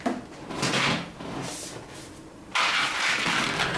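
Packaging being handled by hand: a couple of short knocks in the first second, then a longer rustle of plastic and card packaging near the end as a blister-carded parts pack is picked up.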